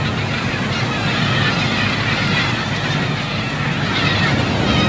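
Fishing trawler on the open deck: the boat's engine runs with a steady low drone under wind and sea noise.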